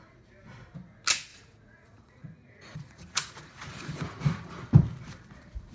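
Hi-Capa airsoft pistol and its magazine being handled: two sharp clicks of the parts, then rattling and a dull knock as it is set down.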